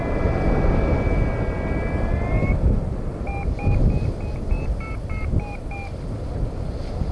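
Paraglider variometer sounding over wind noise on the microphone. It gives a steady tone for the first couple of seconds, rising slightly at its end. It then gives a run of about nine short beeps, about three a second: the climb tone that signals the glider is in rising air.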